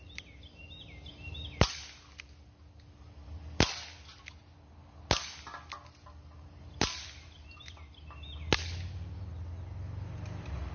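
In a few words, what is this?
BB gun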